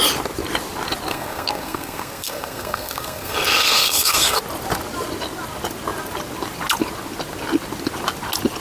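A man eating with his hands close to a lapel microphone: chewing and biting meat off the bone, with sharp mouth clicks and smacks, and a breathy, hissing mouth noise lasting about a second near the middle.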